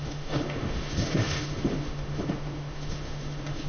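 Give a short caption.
Soft footsteps and the light knocks and rustle of a cardboard box being carried and handled, over a low steady hum.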